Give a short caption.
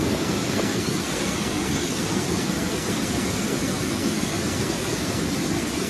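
Steady rush of a shallow stream running over rocks and a small cascade.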